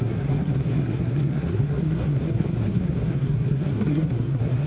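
Steady cabin noise inside a Boeing 747-400 airliner descending to land: an even, low drone of the engines and rushing air.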